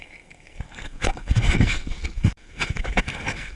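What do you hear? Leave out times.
Water sloshing and splashing around a camera held at and dipped into a river's surface, with sharp knocks of handling on the camera, coming in irregular bursts with quiet gaps between.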